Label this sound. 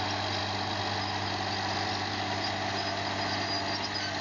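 tractor engine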